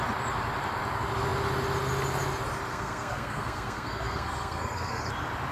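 Outdoor background noise with a steady low engine hum, strongest about one and a half seconds in and then fading, and a few faint bird chirps near the end.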